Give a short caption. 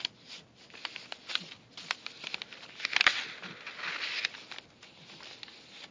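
Pages of a handmade junk journal made of coffee-dyed paper being handled and turned by hand: dry paper rustling and crinkling with small scattered clicks.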